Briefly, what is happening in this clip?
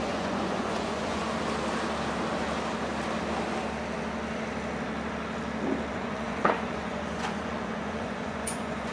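Harbourside wind rushing over the microphone.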